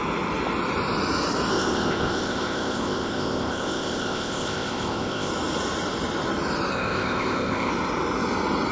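Gas burner of a lightweight butane/propane canister camping stove burning steadily under a pot of water: a constant rushing roar.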